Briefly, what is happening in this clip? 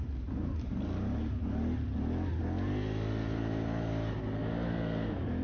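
An ATV engine runs steadily.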